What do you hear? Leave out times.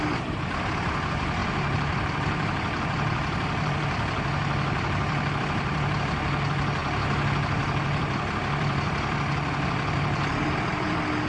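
Caterpillar 3116 inline-six turbo diesel engine of a 1997 GMC C7500 truck running steadily at idle.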